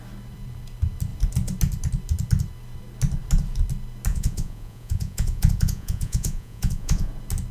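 Typing on a computer keyboard: rapid bursts of key clicks with short pauses between them, starting about half a second in.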